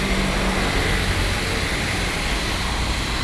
Sec., Zhongzheng Rd., Changhua City - Construction noise
Construction noise, The traffic sounds, Binaural recordings, Zoom H4n+ Soundman OKM II